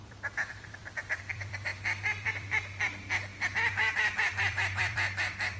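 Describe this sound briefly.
RNT Daisy Cutter duck call blown in long runs of rapid quacks and chatter imitating a mallard hen, broken by short pauses, with some runs falling in pitch.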